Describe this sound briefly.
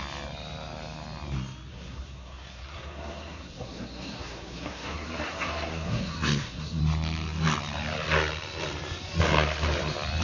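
Radio-controlled model aircraft flying overhead.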